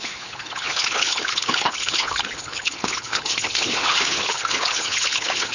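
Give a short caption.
A puppy wading and pawing through shallow water in a plastic kiddie pool.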